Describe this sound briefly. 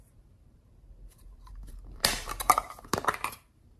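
Small plastic containers of slime add-ins being handled, opened and emptied over a bowl of glossy slime, with beads, glitter and confetti tipped in. It comes as irregular bursts of handling noise with short pauses between.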